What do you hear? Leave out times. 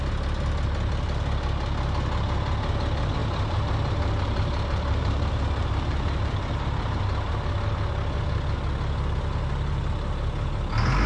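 Truck engine idling steadily, with three short loud bursts of noise about half-way through.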